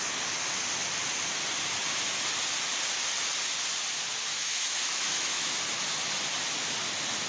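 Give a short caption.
Fountain water jet splashing steadily into a pool: a dense, even rushing of falling water.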